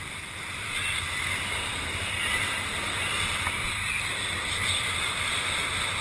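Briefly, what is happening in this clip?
Water rushing and hissing under a rider towed behind a boat, with wind buffeting the helmet-mounted camera's microphone.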